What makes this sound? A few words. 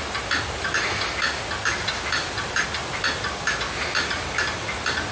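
wall clock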